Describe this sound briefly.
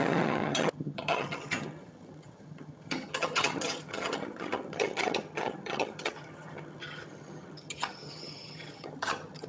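Clicks and metallic knocks of a spanner and socket working steel bolts on a Land Rover soft-top hoop bracket.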